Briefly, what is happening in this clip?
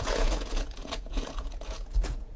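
Foil trading-card packs (Panini Prizm Football Jumbo) being torn open and crinkled by hand, one after another.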